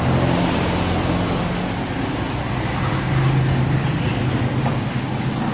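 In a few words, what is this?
mechanical drone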